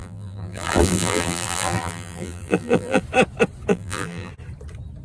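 Hooked largemouth bass thrashing at the surface beside the boat: one loud splash about a second in, then a quick run of about eight sharp slaps on the water.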